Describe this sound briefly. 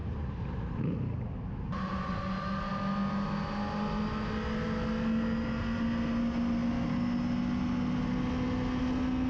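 Yamaha FZ6's inline-four engine heard from on the bike, running at high revs at highway speed over steady wind rush.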